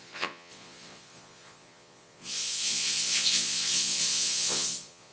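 Kitchen tap running for about two and a half seconds, turned on about halfway through and cut off sharply near the end.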